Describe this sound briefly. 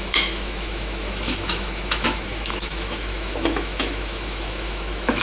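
Spatula stirring almonds, walnuts and roasted chana dal as they roast in a kadai.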